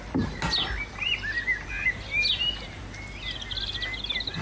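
A bird chirping and twittering in short rising and falling chirps, with a quick trill about three and a half seconds in. A sharp knock just under half a second in is the loudest sound, with another faint knock near the end.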